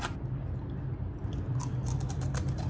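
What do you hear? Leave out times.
Dry crisp snacks being handled on a ceramic platter.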